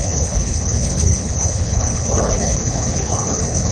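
Insects trilling steadily on one high-pitched note, over a low rumble.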